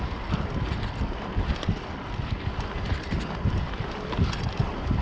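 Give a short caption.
Wind buffeting the microphone of a mountain bike riding a bumpy dirt trail, with irregular low thumps and short clicks and rattles from the bike over the ground.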